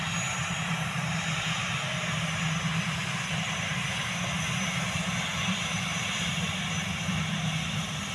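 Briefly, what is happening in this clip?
CFM56 jet engines of an Airbus A320-214 running on the runway: a steady rumble with a thin high whine, growing gradually louder.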